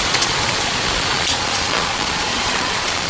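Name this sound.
rain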